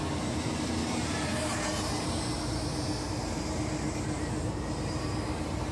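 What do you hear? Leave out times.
UTO U921 camera quadcopter's motors and propellers whirring in flight over a steady hum. The whine rises and falls in pitch several times as the quad manoeuvres.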